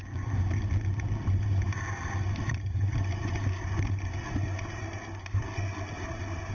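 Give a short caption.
Wind buffeting the microphone of a GoPro on a mountain bike riding down a dirt trail: a steady deep rumble, with occasional knocks and rattles from the bike over the ground.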